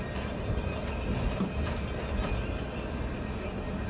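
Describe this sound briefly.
City bus driving along a street, a steady low engine and road rumble with occasional knocks and rattles.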